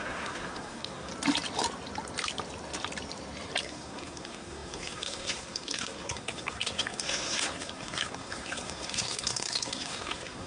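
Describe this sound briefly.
Hands squelching and scooping through shallow muddy water.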